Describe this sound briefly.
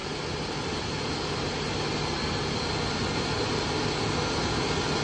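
A motor vehicle driving, with a steady engine drone and road noise.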